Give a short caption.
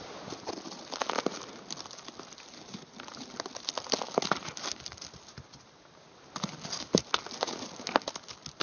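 Dry pine needles and gravelly soil rustling and crackling under a hand as a mushroom is dug out and picked, in irregular bursts broken by two brief silences.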